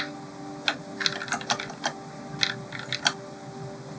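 About a dozen light, irregularly spaced clicks and taps from a computer keyboard and mouse, some in a quick run, over a faint steady hum.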